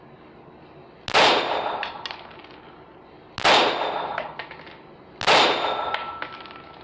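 Semi-automatic pistol firing three aimed shots about two seconds apart. Each shot is very loud and rings out with a long echo off the range walls, followed by small metallic clicks.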